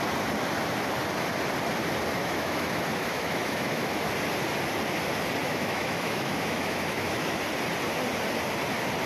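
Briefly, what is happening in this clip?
A river in flood after heavy rain: fast, muddy floodwater churning and rushing in a steady, loud, unbroken rush.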